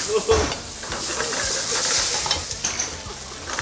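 Food sizzling and frying in a hot frying pan over a high gas flame, stirred with a utensil that scrapes and clinks against the pan.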